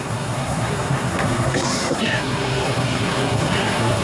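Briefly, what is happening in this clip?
Steady rush of water pouring through an outflow into shallow water.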